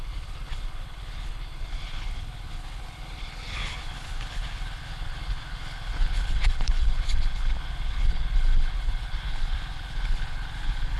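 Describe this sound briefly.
A boda-boda motorcycle riding along a dirt road, heard from on board. Heavy wind buffeting on the microphone covers the small engine's steady running.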